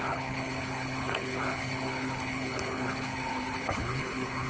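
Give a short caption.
A steady low electrical or mechanical hum, with a few faint clicks.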